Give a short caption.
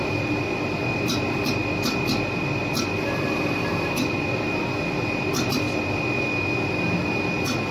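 Richpeace automatic 3-in-1 single-ply cutting machine running: a steady mechanical hum with a constant high whine, broken by sharp clicks at irregular intervals, about twenty in all.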